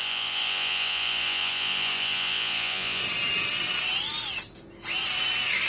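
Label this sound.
drill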